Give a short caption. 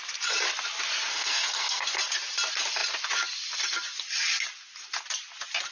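A cloth rag rubbed and wiped over the metal of an air compressor's tank and mounting plate in irregular scrubbing strokes, with a few louder scrapes.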